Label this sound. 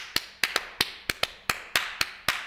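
percussion beat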